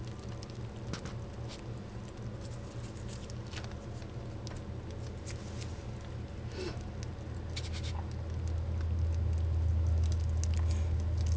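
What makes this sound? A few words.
hum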